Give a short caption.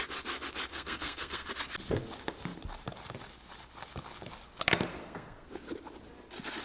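Stiff-bristled wooden-handled brush scrubbing saddle soap lather into a leather boot upper, in quick back-and-forth strokes.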